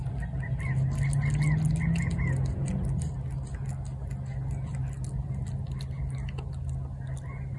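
A cat eating wet food from a plate, with a scatter of small chewing and licking clicks. Two short runs of quick chirping calls come in, about a second in and again near the end, over a steady low hum.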